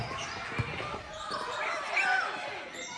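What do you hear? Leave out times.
Basketball being dribbled and bouncing on a gym floor in a large echoing hall, with players and spectators calling out.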